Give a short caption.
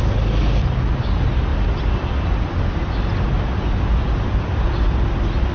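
Steady low outdoor rumble of background noise.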